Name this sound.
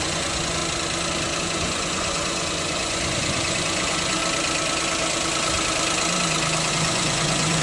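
car engine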